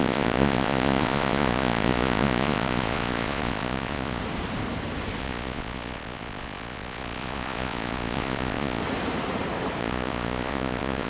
Sound of the waves, wind, Wave impact produces rolling stones
Zoom H2n MS+XY